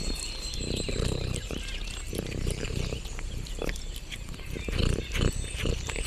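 Domestic cat licking and chewing a piece of meat held in fingers, close to the microphone: an irregular run of small licking and chewing clicks.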